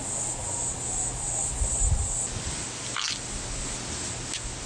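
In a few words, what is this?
gas torch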